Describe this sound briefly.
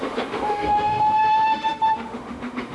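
Steam locomotive hauling a train of coaches at speed, its rapid exhaust beats growing louder as it approaches.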